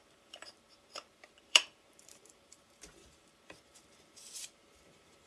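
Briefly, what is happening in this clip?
Metal parts of a Fiat 126 starter motor being handled and fitted together by hand: scattered clinks and knocks of the cast housing and armature.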